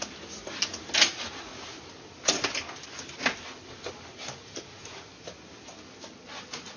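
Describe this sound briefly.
Scattered clicks and knocks from a cabin door being handled.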